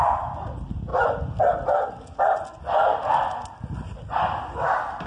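A dog barking repeatedly, about eight short, loud barks at uneven intervals.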